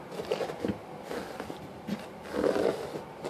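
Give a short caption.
Kittens scampering and scuffling on carpet: scattered soft scratching, rustling and light taps as they pounce and play.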